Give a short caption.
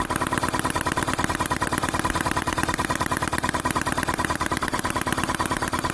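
RETROL HM01 four-stroke model engine running at a fast, even beat.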